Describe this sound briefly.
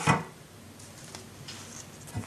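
A cleaver sawing and chopping through a whole pineapple's tough, spiky rind and juicy flesh on a wooden cutting board: crunchy rasping strokes with knocks of the blade on the board.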